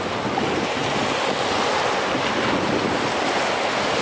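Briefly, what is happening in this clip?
Small lake waves breaking and washing up a sandy beach: a continuous wash of surf that swells and eases as each wave rolls in.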